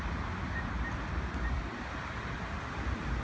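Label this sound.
traffic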